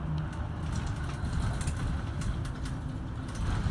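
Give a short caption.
Bus engine and road noise heard from inside the cabin, with interior fittings rattling now and then.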